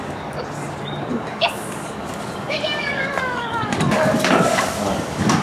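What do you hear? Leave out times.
Animal calls.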